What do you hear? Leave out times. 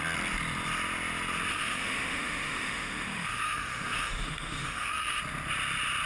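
Dirt bike ridden round a motocross track, heard from an onboard camera.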